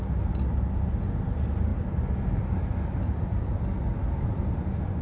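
Steady low rumble of a vehicle heard from inside its cabin.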